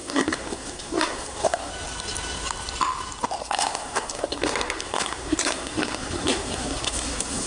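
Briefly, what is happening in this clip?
Close-up crunching and chewing of a chalky white slate bar.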